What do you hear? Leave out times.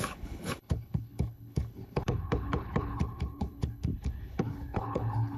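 Hand food-preparation sounds with utensils.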